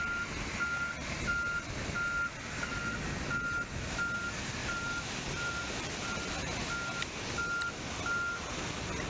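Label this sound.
reversing alarm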